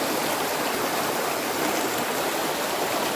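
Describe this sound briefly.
Steady rushing of running water, like a stream.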